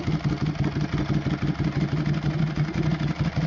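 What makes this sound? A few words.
motorcycle engine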